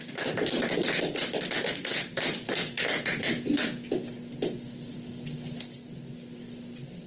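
Scattered applause from a small audience: a few seconds of irregular clapping that thins out and stops about four seconds in.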